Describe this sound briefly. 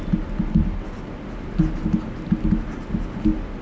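Stylus strokes on a pen tablet as a word is handwritten: a run of light taps and scratches.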